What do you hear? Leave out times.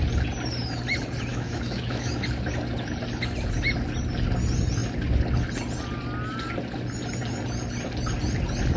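Gouldian finches chirping in short scattered calls over the steady trickle of a stone water fountain.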